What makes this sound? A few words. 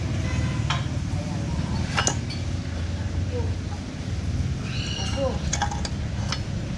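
metal parts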